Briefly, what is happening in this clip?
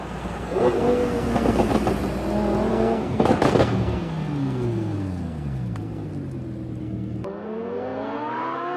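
Lamborghini Huracán LP610-4's V10 through a Fi valvetronic catback exhaust with catless downpipe, revving hard.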